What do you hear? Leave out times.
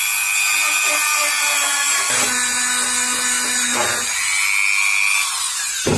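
Handheld rotary tool with a sanding drum grinding a metal part: a steady high-pitched whine that slowly drops in pitch.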